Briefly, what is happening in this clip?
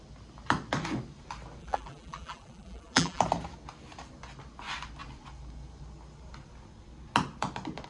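Several short bursts of quick clicks and taps as a toy poodle plays with a small rubber ball on a laminate floor: its claws and the ball knocking on the hard floor.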